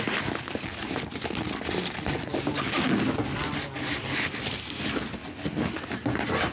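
Fabric rustling and crinkling as a nylon overnight bag is handled and turned over, with scattered small clicks and taps from its straps and fittings.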